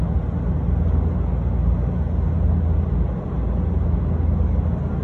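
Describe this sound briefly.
Steady low rumble of distant city traffic, with no separate firework bangs standing out.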